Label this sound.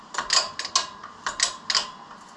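shop press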